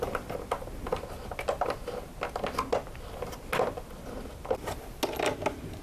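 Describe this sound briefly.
Light clicks and rustling as small bolts and parts are handled and fitted by hand at the bottom of a motorcycle fork leg.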